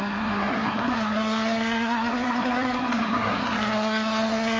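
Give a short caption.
Peugeot 306 race car's engine under hard driving.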